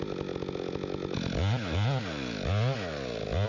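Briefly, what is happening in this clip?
Chainsaw running in the back cut of a big fir.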